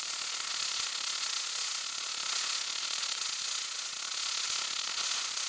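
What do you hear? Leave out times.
MIG welding arc burning continuously on an uphill vertical weld on steel plate: a steady, unbroken crackle and hiss.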